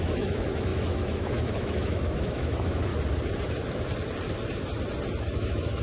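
Steady rush of rain and wind, with wind buffeting the microphone in a low rumble.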